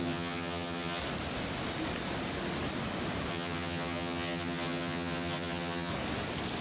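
Steady rushing of a mountain river or stream, an even noise with a few faint ticks.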